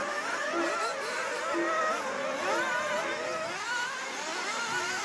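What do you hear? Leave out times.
Several nitro RC buggies' small two-stroke glow engines racing together, each revving up and down in high-pitched, overlapping, wavering whines as the cars accelerate and brake through the track.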